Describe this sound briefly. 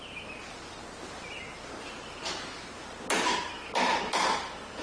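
Handling noise from hands working at the model aeroplane's fuselage box.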